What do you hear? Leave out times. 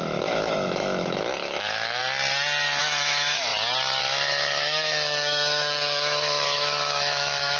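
Maestro mini two-stroke chainsaw ripping a lamtoro (leucaena) log lengthwise.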